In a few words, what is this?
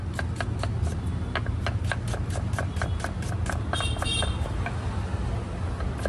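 cooking utensil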